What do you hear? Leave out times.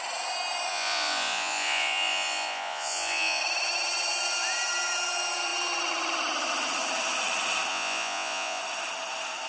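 Large concert crowd cheering and shouting, with a few whistles rising above it now and then.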